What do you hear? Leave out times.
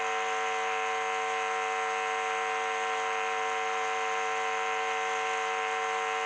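A steady, unchanging drone of many held tones at once.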